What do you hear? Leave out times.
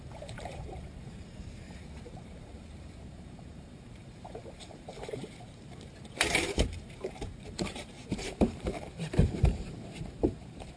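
A fish being landed on a bass boat: a quiet low rumble.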